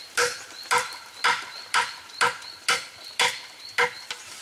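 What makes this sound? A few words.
knife chopping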